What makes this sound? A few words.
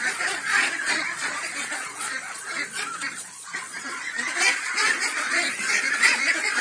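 duck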